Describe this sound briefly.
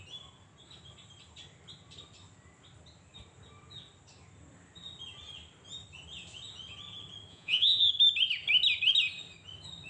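Javan grey-throated white-eye (opior Jawa) singing: bursts of quick, high chirping phrases with short pauses between them, the loudest burst coming late on. A faint steady high whine runs underneath.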